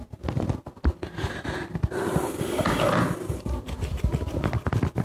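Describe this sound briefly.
Hands kneading soft all-purpose flour dough over a plastic bowl.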